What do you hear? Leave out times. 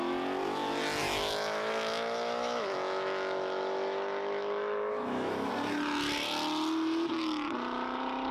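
A car accelerating hard away.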